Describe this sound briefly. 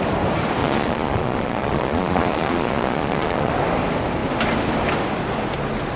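Wind buffeting the microphone over the steady rush of sea water along the hull of a sailing yacht under way under sail.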